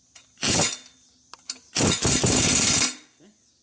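Power wrench running bolts down in two bursts: a short one under a second in and a longer one of about a second near the middle. The bolts are being snugged enough to hold, not fully torqued.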